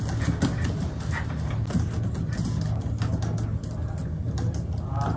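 Several people typing on laptop keyboards: a quick, irregular clatter of key clicks, over a low steady hum.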